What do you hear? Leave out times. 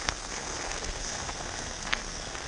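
Steady rain falling: a continuous hiss scattered with many small ticks of drops.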